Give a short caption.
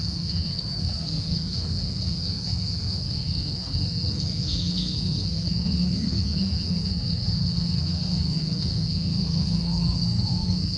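A steady, high-pitched insect chorus.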